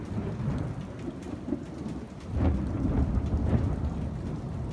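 Thunder rumbling over steady rain, following a lightning flash. It starts right away, swells louder about two and a half seconds in, and is still rolling at the end, with rain pattering on the wet patio throughout.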